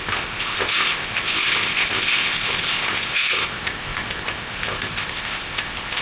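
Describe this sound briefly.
Food from a can sizzling as it hits a hot stainless pan on a portable gas stove.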